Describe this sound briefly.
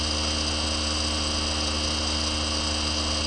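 Steady electrical hum: a low drone with several fainter steady tones above it, unchanging, with no other sound.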